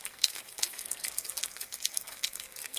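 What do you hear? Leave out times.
Virginia opossums chewing and smacking moist diced food from a plate, a dense stream of small wet clicks and smacks.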